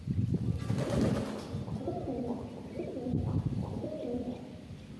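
Pigeons cooing in low, repeated calls, with a brief rush of noise about half a second in.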